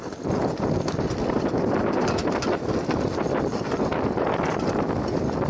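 Sailboat under way in strong wind: rushing wind and water noise, with rapid irregular knocks and crackles throughout.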